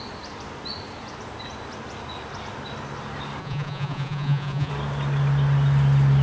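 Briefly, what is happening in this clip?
Wild birds calling.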